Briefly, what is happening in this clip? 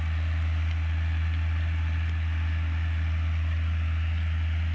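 Ursus 1634 tractor's six-cylinder turbocharged Martin Diesel Z 8602.12 engine running steadily under load, pulling a disc harrow, through a straight-through stainless-steel exhaust pipe.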